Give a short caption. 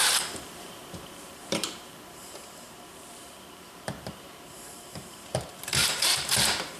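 Cordless drill/driver driving a wall switch's mounting screws into the switch box.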